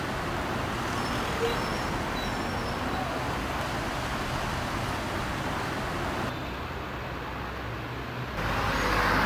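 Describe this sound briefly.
Steady road traffic noise from cars and a slow-moving trolleybus.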